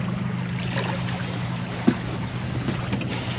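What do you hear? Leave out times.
Water rushing along the hull of an Alberg 30 sailboat under way, over a steady low hum.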